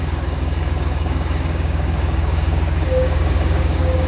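Massey Ferguson tractor's diesel engine turning over and firing with a low, rapid chug as the tractor is push-started on a flat battery, growing gradually louder.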